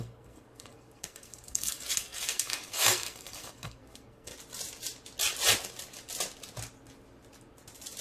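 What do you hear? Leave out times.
Foil wrappers of Panini Prizm basketball card packs being crinkled and torn open by hand.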